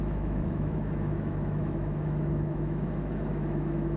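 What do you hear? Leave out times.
Engine of a Thai long-tail boat running steadily under way.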